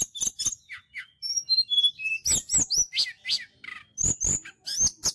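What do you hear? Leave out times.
Male tledekan gunung (hill blue flycatcher) singing: loud, fast phrases of high-pitched warbling and chirping notes, one after another with short pauses between them.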